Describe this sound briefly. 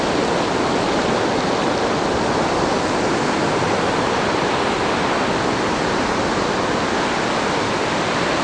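Steady rush of ocean surf washing up a sandy beach: a continuous hiss that swells a little a couple of times.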